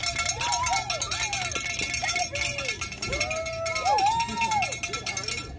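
A bell shaken rapidly and continuously, a fast, even ringing rattle that stops shortly before the end, with voices calling out over it.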